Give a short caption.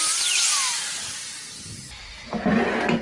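Handheld electric angle grinder grinding rust off a steel bench vise. Its whine dips and rises as it is pressed into the metal and eased off.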